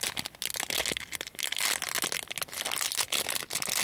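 Paper and plastic toy packaging being handled: irregular crinkling and rustling with sharp little crackles.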